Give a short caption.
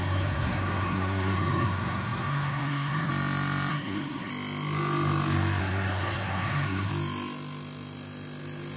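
Semi-automatic optical lens edger running: its motor hums steadily while a clamped spectacle lens turns against the grinding wheel.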